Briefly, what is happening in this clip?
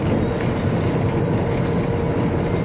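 Steady road noise inside a car's cabin as it drives slowly, tyres rumbling on brick paving with the engine running, under a steady faint hum.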